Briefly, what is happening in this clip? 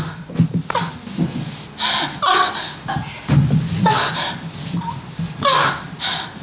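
A woman gasping and groaning in short, irregular breaths, as if in agony, performed on stage.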